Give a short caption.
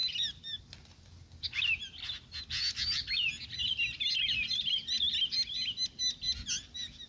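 Sooty-headed bulbuls (kutilang) calling in quick, repeated chirps, with bursts of wing flapping from a bulbul caught on a glue (lime) stick and struggling to get free.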